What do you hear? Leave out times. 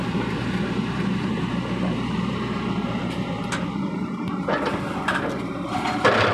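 Diesel excavator engine running steadily while loading soil into a tractor trolley.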